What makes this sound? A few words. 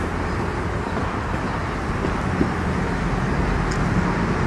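ambience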